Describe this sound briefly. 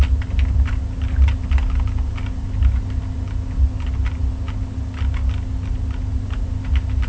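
Computer keyboard keys clicking in irregular runs, over a steady low hum.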